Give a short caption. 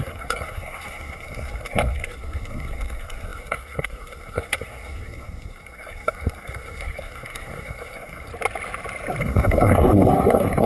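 Muffled underwater sound picked up by an action camera in its waterproof housing: low, uneven water rumble with scattered knocks and clicks.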